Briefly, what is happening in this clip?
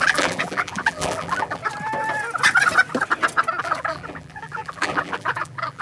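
Chickens cackling and squawking in alarm as a person tries to catch a bird in their coop.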